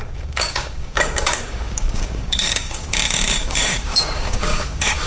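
Hand wrench working a tight AC compressor mounting bolt: scattered metal clicks, then a run of rapid rattling clicks about two and a half to four seconds in. The bolt is extremely tight.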